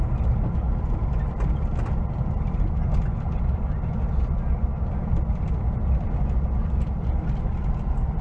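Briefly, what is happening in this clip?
An old van's engine running steadily at low speed, heard from inside the cab as a continuous low rumble.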